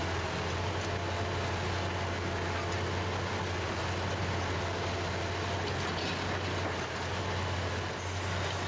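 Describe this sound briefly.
Liebherr R 960 crawler excavator's diesel engine running steadily under load while its hydraulics dig out and lift a broken concrete block.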